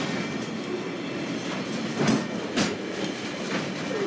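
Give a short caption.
Loaded freight wagons, log and container flat cars, rolling past at close range.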